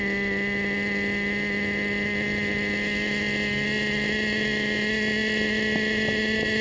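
Traxxas Slayer RC truck's small two-stroke nitro engine running at a steady pitch, picked up close by the truck's onboard camera while the truck lies on its roof.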